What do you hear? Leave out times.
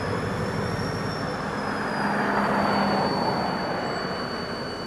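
Slow-moving diesel freight train: locomotive engine running and cars rolling on the rails.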